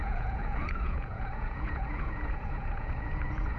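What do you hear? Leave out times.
Axial Wraith RC rock crawler driving over dirt and gravel, heard from a camera mounted on the truck. The electric motor and drivetrain whine rises and falls in pitch with the throttle, over a heavy rumble of tyres and chassis on the rough ground.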